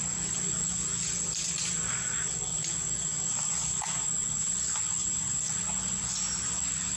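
Insects in the forest making a steady, high-pitched drone, with a few short clicks on top, the sharpest about four seconds in.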